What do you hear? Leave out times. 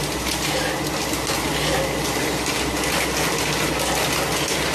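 A spatula stirring and scraping besan (gram flour) in ghee in a metal kadhai.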